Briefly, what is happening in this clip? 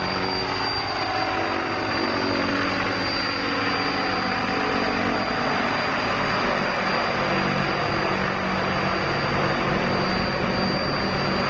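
Scale RC model of a Boeing Vertol CH-113 Labrador twin-rotor helicopter, both rotors driven by a single electric motor, flying overhead: a steady whir of the spinning rotor blades with a thin, steady high whine over it.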